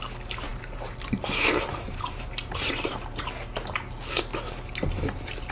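Seedless watermelon being bitten and chewed: wet, juicy crunching and slurping, a string of small sharp clicks.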